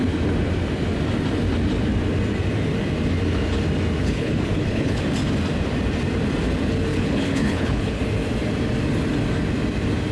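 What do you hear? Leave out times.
Norfolk Southern double-stack intermodal freight train rolling past at speed: a steady, loud rumble and rattle of steel wheels on the rails and container well cars, with faint high-pitched wheel squeal over it.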